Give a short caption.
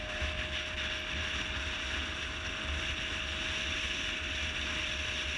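Motorcycle riding at highway speed: a loud steady rush of wind and road noise with low buffeting, and the engine's steady whine underneath, shifting slightly in pitch a few times.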